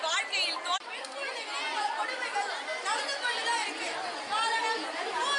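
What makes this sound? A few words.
crowd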